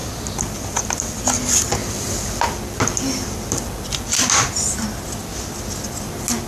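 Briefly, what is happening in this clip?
Irregular clicks and taps of small objects being handled on a desk: a pen, the plastic motor assembly of a vacuum robot's side brush, and a plastic ruler with a belt.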